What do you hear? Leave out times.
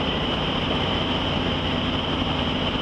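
Steady mechanical drone with a constant hum, even in level throughout.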